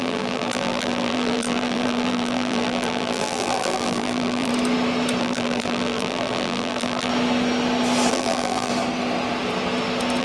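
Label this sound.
wrench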